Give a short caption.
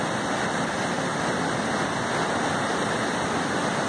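Warm Springs rapid on the Yampa River at about 15,000 cfs high water: big brown whitewater waves rushing and crashing over boulders in a steady, loud, unbroken wash of noise.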